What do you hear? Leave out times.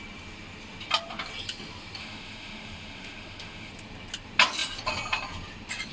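Steady low hum inside a tower crane cab.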